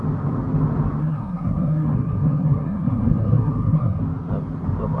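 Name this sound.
car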